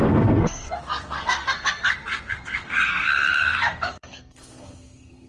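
A loud thunderclap in heavy rain, dying away about half a second in, followed by a person yelling and screaming for a few seconds. The sound then drops to faint indoor noises.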